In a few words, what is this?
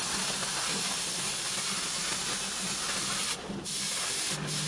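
spray gun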